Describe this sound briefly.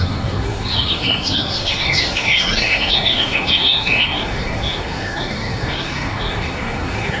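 Birds chirping and calling over an outdoor background, with spells of low rumble.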